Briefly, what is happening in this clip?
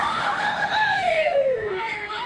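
A grito, the Mexican celebratory yell.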